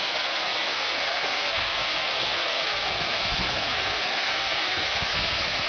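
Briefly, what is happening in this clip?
Small waterfall: a steady, even rush of falling water.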